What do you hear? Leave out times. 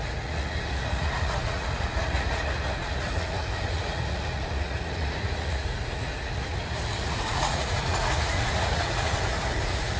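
Intermodal freight train's loaded cars rolling past, a steady rumble of steel wheels on rail.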